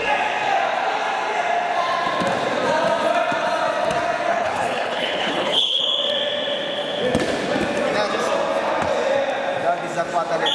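Freestyle wrestling bout in a sports hall: voices of coaches and spectators calling out throughout, dull thuds of the wrestlers' bodies on the mat, and two short, high whistle blasts, one about five and a half seconds in and one near the end.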